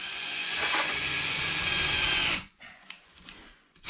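Ryobi cordless drill boring a long bit into the cabin's wooden wall, running steadily for about two and a half seconds, stopping, then starting again near the end.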